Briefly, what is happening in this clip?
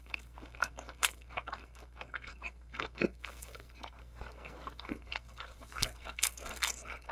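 Close-miked chewing of a big mouthful of spicy braised abalone and rice.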